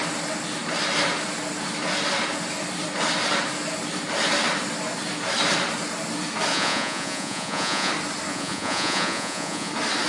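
Factory machinery noise: a steady hum under a hiss that swells and fades evenly, about once a second, like a machine running a repeating cycle.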